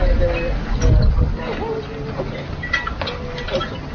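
Indistinct speech from a late-night TV talk show, with low gusts of wind buffeting the microphone near the start and about a second in, and a few sharp clicks.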